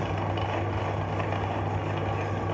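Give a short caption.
Electric meat grinder running with a steady low motor hum as its auger grinds ice cream bars with their wooden sticks.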